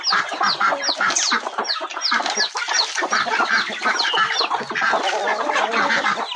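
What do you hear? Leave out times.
Domestic chickens clucking while a flock of chickens and ducks feed on rice, with a fast, continuous clatter of beaks pecking and dabbling at the ground.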